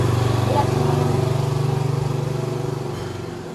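A motor vehicle engine running at a steady low pitch, fading away in the last half second or so.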